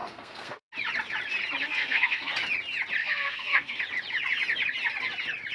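A caged flock of chickens calling all at once: a dense chatter of many short, high, downward-sliding peeps overlapping continuously. It starts after a brief dropout in the sound about half a second in.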